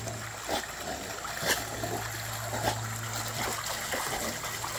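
Pool water sloshing and trickling as dogs swim and one climbs out, water streaming off its coat, with a few small splashes. A low steady hum runs under it in stretches.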